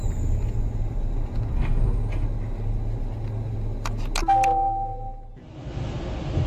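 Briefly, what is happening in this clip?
Steady low rumble of a car's engine and road noise, heard from a dashcam inside the cabin.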